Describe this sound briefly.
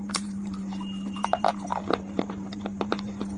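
Close-miked chewing of KitKat chocolate wafer.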